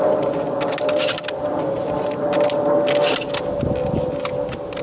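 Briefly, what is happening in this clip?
Shotgun shells being pushed one after another into a shotgun's magazine tube: a run of metallic clicks and scrapes.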